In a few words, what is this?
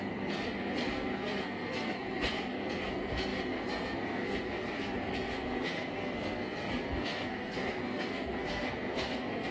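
treadmill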